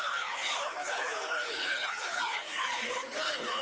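Crowd chatter: several men talking at once in a room, their voices overlapping throughout.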